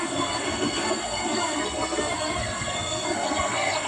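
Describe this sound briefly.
Steady background rumble and hiss with no clear single source.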